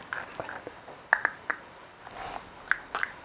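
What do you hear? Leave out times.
American cocker spaniel chewing food noisily.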